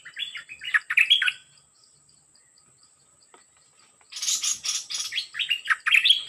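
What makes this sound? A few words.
songbird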